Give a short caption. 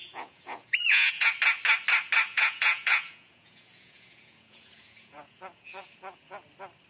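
Javan myna calling.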